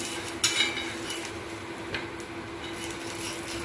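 Steel spatula scraping and clicking against a dosa tawa as it is worked under a dosa to loosen it: a few short scrapes, the sharpest about half a second in, over a steady low hum.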